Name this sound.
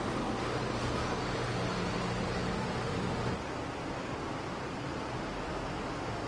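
subway train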